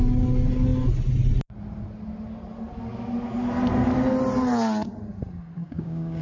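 Turbocharged Mazda RX-7 FD's 13B twin-rotor engine. First it drones at a steady pitch, heard inside the cabin. Then, heard from beside the track at wide-open throttle, it climbs in pitch as the car approaches and passes about two-thirds of the way through, where the pitch and level drop sharply into a lower steady tone as it goes away.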